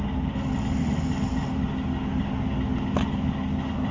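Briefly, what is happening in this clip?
Steady low machine hum, with a few short sharp clicks.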